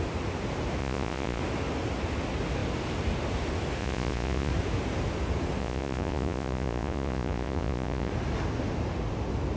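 Atlantic Ocean surf: a steady, even wash of waves with no single breaker standing out.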